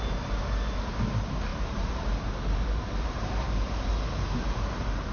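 Steady rumbling noise, heaviest in the low end, with a few faint knocks.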